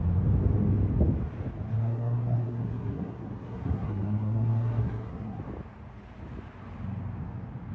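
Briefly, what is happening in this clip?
2023 Chevrolet Corvette Stingray C8's 6.2-litre LT2 V8 exhaust note as the car pulls away.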